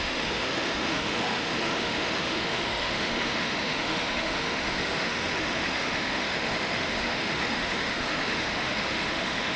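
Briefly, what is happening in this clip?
Large band sawmill running steadily: a constant, even machine noise with a high hum.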